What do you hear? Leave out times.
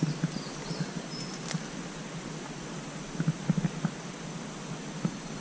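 Irregular footsteps crunching and rustling through pine-needle litter, twigs and ferns on the forest floor, over a steady outdoor hiss. A few faint bird chirps come and go.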